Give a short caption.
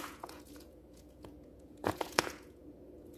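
Brown paper mailer envelope being worked open.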